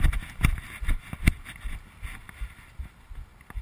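Rubbing and knocking on a chest-mounted action camera as the wearer moves and turns: irregular knocks and scuffs with low rumble, one sharp knock about one and a half seconds in.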